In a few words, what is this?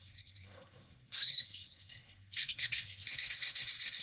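sunbird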